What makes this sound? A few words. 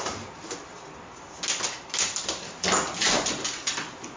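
dog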